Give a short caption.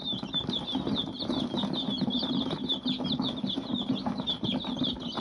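A brood of young chicks peeping without pause in a dense, high-pitched chorus, with a steady patter of small taps and scratches from their pecking at food on cardboard.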